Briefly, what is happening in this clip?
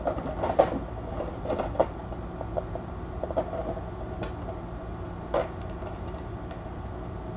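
Steady low hum and hiss of room noise.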